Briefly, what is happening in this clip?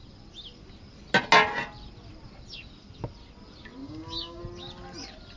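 Scattered clinks and knocks of a metal pot, bowl, small plate and glass being handled, with birds chirping throughout.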